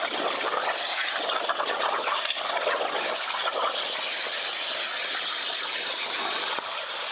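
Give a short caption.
Razorweld Razorcut 45 air plasma torch cutting sheet steel on a CNC plasma table: a steady hiss of the arc and compressed air.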